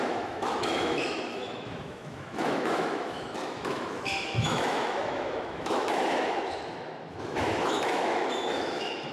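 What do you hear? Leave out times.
Squash rally: the ball cracking off rackets and walls in quick, irregular strokes, each ringing in the enclosed court, with sneakers squeaking on the wooden floor as the players lunge and turn.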